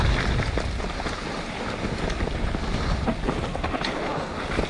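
Mountain bike rolling fast down a damp dirt-and-grass trail: tyre noise and wind rushing over the camera microphone, loudest at the start, with scattered clicks and rattles from the bike over bumps.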